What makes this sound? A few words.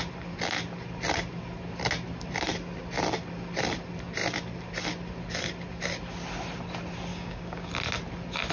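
carving knife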